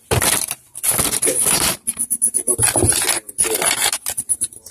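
Packaging of a pack of foam blaster darts being torn open by hand: four rough tearing, crinkling spells with short pauses between them.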